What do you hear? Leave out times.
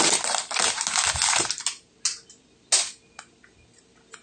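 Foil wrapper of an Upper Deck Goodwin Champions trading-card pack being torn open and crinkled by hand.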